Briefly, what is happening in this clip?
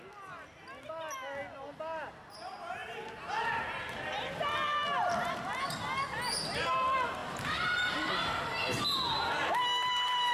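Basketball game sounds in a gym: a ball bouncing on the hardwood with voices from the crowd and players.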